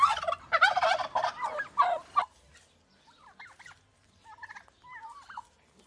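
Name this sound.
turkey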